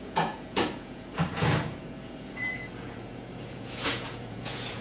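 Kitchen clatter: about seven sharp knocks and bumps of things being handled and set down, the loudest about one and a half seconds in.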